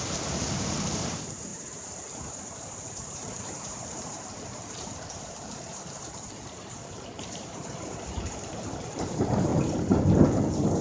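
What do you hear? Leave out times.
Heavy rain falling on an asphalt-shingle roof.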